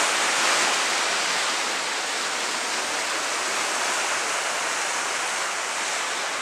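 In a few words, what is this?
surf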